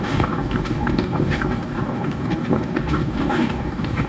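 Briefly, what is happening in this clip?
Thick creamy mushroom soup bubbling at a simmer in a frying pan, a steady run of small pops and spits.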